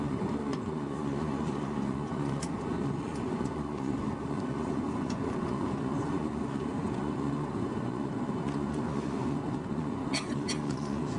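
Steady low cabin rumble inside a Boeing 737-800 taxiing after landing, its CFM56-7B engines at idle. Two short clicks near the end.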